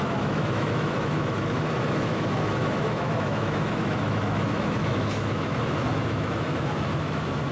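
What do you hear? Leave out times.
Diesel engine of the Botchan Ressha, a replica steam locomotive, idling steadily at standstill.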